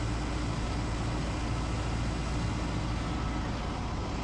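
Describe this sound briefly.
BMC 1100FE single-deck bus's diesel engine pulling along at road speed, heard inside the passenger cabin as a steady drone mixed with road noise.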